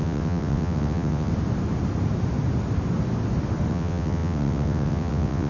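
Steady soft noise for baby sleep: an even, unbroken hiss with most of its weight down low, giving a deep, rumbling sound with no rhythm or change.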